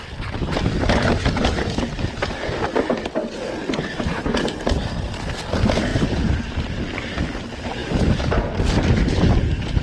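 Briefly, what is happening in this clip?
Dirt bike engine running on the move, its level rising and falling, with wind buffeting the microphone.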